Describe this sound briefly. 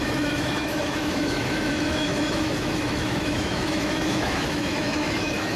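Intermodal freight train's cars carrying highway trailers rolling past on steel wheels, with a steady wheel squeal over the rumble of the rails.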